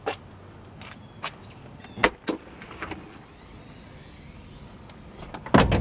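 A handful of short clicks and knocks from handling in a car's interior, two sharp ones close together about two seconds in, then a heavier, deeper thump near the end.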